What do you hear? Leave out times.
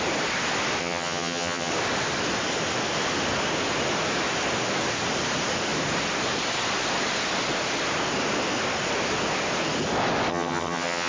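Loud, steady rush of freefall airflow buffeting a skydiving camera's microphone.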